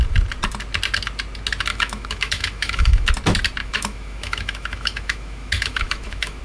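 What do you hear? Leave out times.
Typing at about 65 words a minute on a Fnatic Streak65 low-profile keyboard with Fnatic Speed switches (rebranded Kailh Choc V2, dampened linear). It makes a dense, steady stream of short keystroke clicks with a few brief pauses.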